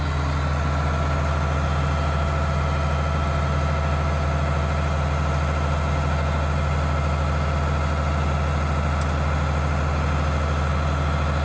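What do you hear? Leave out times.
International 1566 tractor's turbocharged six-cylinder diesel running steadily at idle, its pitch unchanging.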